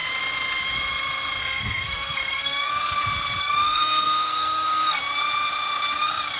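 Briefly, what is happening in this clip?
Corded electric drill with a hole saw boring a hole through a wooden gate for a door lock: a steady motor whine that dips in pitch now and then as the saw bites.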